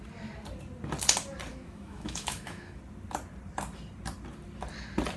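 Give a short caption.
Homemade glue-and-borax slime being poked and squished by hand, giving off a string of irregular small clicks and pops.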